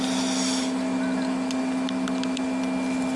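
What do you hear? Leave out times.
A steady low machine hum, with scattered faint clicks and taps over it.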